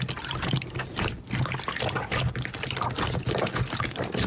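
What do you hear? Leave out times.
Hands squeezing and poking sticky slime in a bowl: a dense run of wet squelches, clicks and little pops of trapped air.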